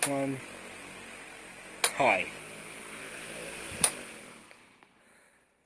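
Electric pedestal fan running with a steady whir and hiss. Three sharp clicks come about two seconds apart, and after the last one the whir dies away to silence.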